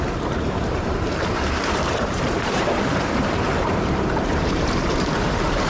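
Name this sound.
waves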